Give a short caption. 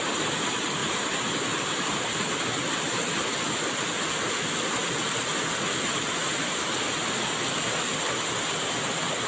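A small waterfall pouring down a narrow rock chute and the shallow stream below rushing over stones.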